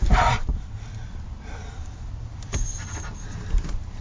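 A sharp breath of effort about half a second in, then faint clicks and a brief thin squeak as a stiff camper-van side window latch is pushed and strained at without giving way.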